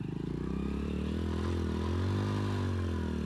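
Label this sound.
motorcycle engine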